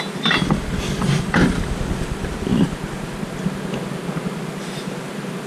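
A few light knocks from the Stihl MS660 chainsaw cylinder being handled on a billet crankcase, about half a second and a second in, then a low steady hum.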